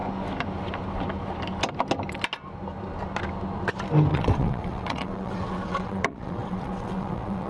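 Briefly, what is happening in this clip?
Metal clicks, knocks and scrapes of trailer-hitch hardware being handled at a pickup's receiver hitch.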